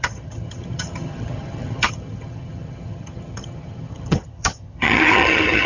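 Pliers clicking on the pull-on volume/power switch of a 1978 Hitachi 9-inch solid-state colour portable TV, over a low steady hum. The switch snaps on with a sharp click, and about half a second later the set gives a loud buzzing hiss. This fault behaviour comes back even with a substitute filter capacitor bridged in, and the owner suspects a part is shorting.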